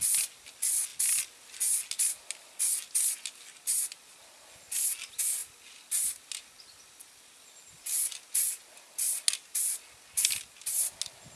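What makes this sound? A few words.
spray can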